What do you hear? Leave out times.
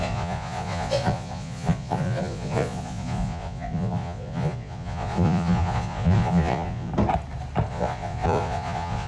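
Breaded pork and chicken cutlets frying in a pan of hot oil with a steady sizzle, broken by repeated sharp clicks and taps of chopsticks against the crumb tray and the pan.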